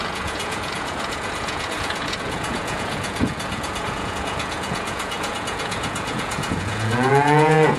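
A cow in a livestock trailer gives one long moo near the end, rising in pitch. A steady rushing noise carries on underneath.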